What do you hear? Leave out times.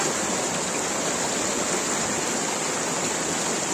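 Shallow, rocky stream rushing and splashing over stones and small cascades, a steady full rush of water. A steady high-pitched hiss or whine sits above it.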